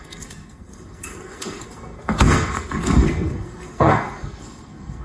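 Fridge freezer doors being shut: a loud thud about two seconds in, a softer knock, then another thud about three and a half seconds in.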